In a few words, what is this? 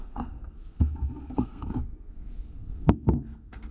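knocking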